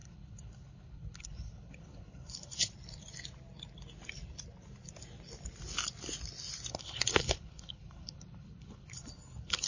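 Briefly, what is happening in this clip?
A macaque biting and chewing kernels off a cob of corn: irregular crisp crunches and wet chewing clicks.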